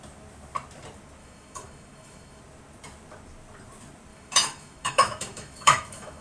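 A few scattered sharp clicks and taps, with a quick cluster of louder ones about four and a half to five and a half seconds in.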